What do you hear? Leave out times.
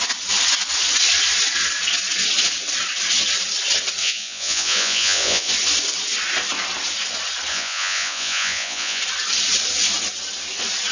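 Steady spray of water from a handheld shower head running over a wet cat's fur and into the bathtub.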